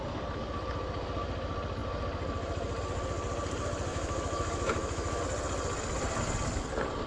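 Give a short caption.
Motorcycle engine running steadily at low speed, with a low rumble and tyre and wind noise as it is ridden over a rough dirt road.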